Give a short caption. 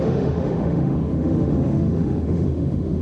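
Lamborghini engine sound in a show, a loud, steady, dense low rumble with the revs briefly rising and falling now and then.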